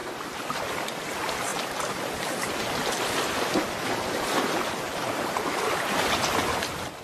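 Water washing and splashing in a steady rush that cuts off just before the end.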